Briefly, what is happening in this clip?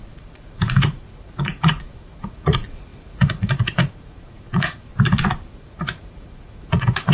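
Keys being pressed on a Casio fx-991EX ClassWiz scientific calculator: irregular faint clicks, some single and some in quick clusters of two or three.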